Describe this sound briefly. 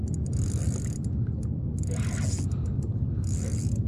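Fishing reel being cranked to bring in a hooked fish, its gears whirring and its ratchet clicking in short runs, over a steady low hum.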